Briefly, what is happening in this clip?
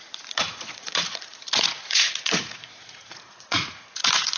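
Dry dead branches on a fallen conifer being chopped with a hatchet and snapped off by hand.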